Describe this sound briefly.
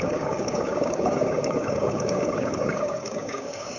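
Scuba diver breathing through a regulator underwater.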